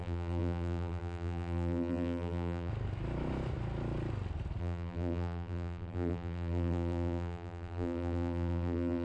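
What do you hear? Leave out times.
Engine of a handlebar-steered off-road vehicle under way, its pitch rising and falling repeatedly as the throttle opens and closes, over a constant rushing noise.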